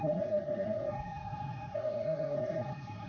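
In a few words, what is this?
level crossing alarm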